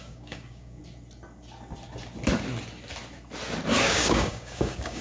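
Cardboard shipping box being opened: faint scraping and clicks as a blade runs along the taped seam, a sharp knock about halfway through, then a louder rustle as the cardboard flaps are pulled apart near the end, ending in a sharp snap.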